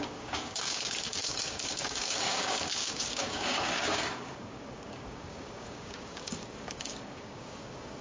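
A Bruno steam convection toaster oven's door clicks open, then its metal rack and baking tray rattle and clatter for a few seconds as they are handled and pulled out. Near the end come a few faint scrapes of hard cheese on a fine rasp grater.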